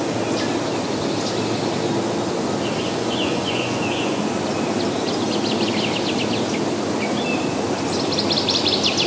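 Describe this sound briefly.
Songbirds singing.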